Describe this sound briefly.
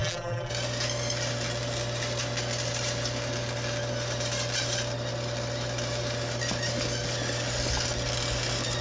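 Fiber laser engraving steel: a high fizzing hiss from the beam on the metal that swells and fades as the beam moves, over a steady low hum from the machine.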